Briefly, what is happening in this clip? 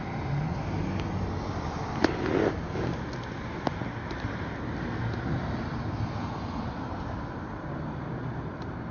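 Steady outdoor background noise of distant road traffic.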